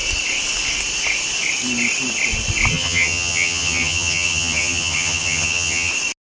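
Night forest insect chorus: a steady high chirring, one voice pulsing about two or three times a second over a higher continuous hiss-like trill. A few low thumps come about two and a half seconds in, and the sound drops out to dead silence briefly near the end.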